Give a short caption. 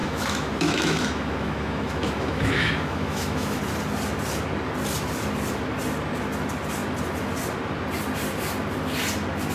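Paintbrush scrubbing and dabbing paint onto a cabinet surface textured with crumpled paper towels glued on with Mod Podge: a continuous scratchy rubbing made of many quick irregular strokes.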